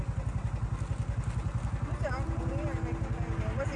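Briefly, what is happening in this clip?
Small motorcycle engine idling with a fast, even putter, under people talking.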